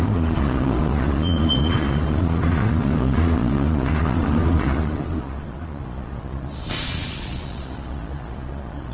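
Steady low rumble in a rapid-transit station with a faint regular clatter, dropping about five and a half seconds in to a quieter background, with a short rush of hiss about a second later.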